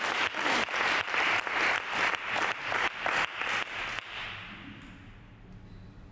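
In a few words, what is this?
clapping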